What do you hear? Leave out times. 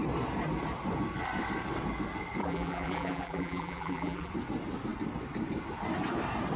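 Milking parlour machinery running: a steady mechanical din with faint squeals, broken by several sharp knocks.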